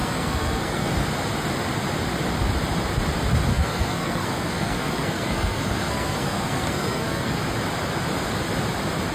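Steady, loud rush of flowing water, as from a river's rapids or a waterfall in a gorge, with low rumbles near the start and about three and a half seconds in.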